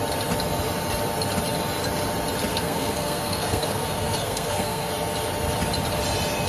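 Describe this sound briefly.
Aluminium-tube latexing machine running: a steady mechanical rattle and hiss as tubes feed along its roller conveyor and rotary turret.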